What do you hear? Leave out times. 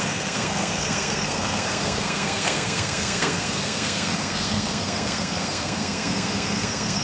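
Full-automatic band saw tissue towel paper cutting machine running.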